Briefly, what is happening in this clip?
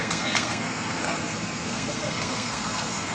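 Engine of a well-digging hoist running steadily at a constant speed, a low, even rumble, with voices of people around it.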